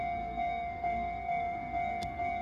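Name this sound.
crossing bell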